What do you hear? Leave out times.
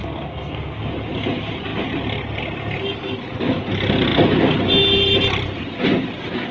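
Vehicle engine running nearby as a steady low hum.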